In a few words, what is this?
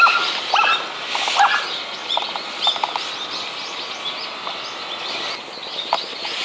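bird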